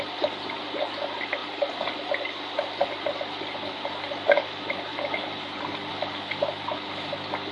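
Aquarium water trickling and bubbling, with frequent small irregular plops and one louder plop about four seconds in, over a faint steady low hum.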